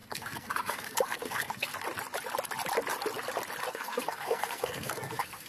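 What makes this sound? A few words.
water splashing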